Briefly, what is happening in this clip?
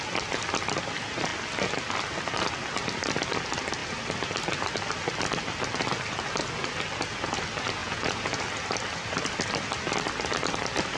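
Steady rain pattering on forest leaves, a dense hiss with many small drop ticks.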